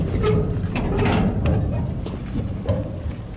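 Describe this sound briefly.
A tractor-drawn tipping trailer pours recycled hardcore (crushed brick and stone) out of its raised body as it drives, giving a long rushing, rattling slide of rubble over the running vehicle.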